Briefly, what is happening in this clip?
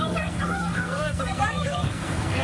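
Several people's voices talking over one another in a heated argument, over a steady low engine hum.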